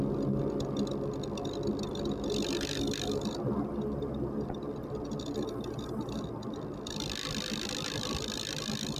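Steady engine hum and road noise of a moving vehicle, with a hissing rush that swells briefly about two and a half seconds in and again over the last couple of seconds, and a single sharp click near the middle.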